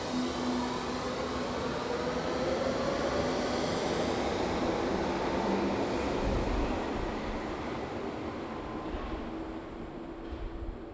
Soundscapes > Urban
Berlin - Metro Drive Away Cool
I recorded this while visiting Berlin in 2022 on a Zoom field recorder.
public-transport, fieldrecorder, germany, berlin, traveling